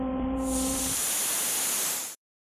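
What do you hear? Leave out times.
Hydraulic drive of a height-adjustable loading-dock bumper lowering it.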